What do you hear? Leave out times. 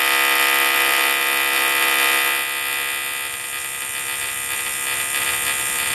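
Dual-resonant solid-state Tesla coil (DRSSTC) firing sparks into the air, a loud steady electric buzz rich in overtones.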